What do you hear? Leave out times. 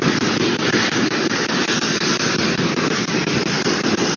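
Steady outdoor background noise.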